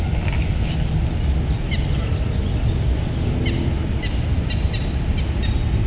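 Small birds chirping: short, high, falling chirps, some in quick runs, heard over a steady low outdoor rumble.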